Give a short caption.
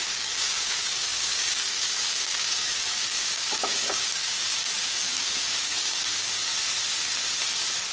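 Shredded chicken and onions sizzling steadily in oil in a cast-iron skillet, with a wooden spoon scraping and knocking against the pan now and then as it is stirred.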